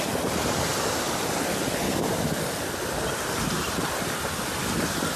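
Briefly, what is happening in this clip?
Ocean surf washing through shallow, foamy water, with wind on the microphone.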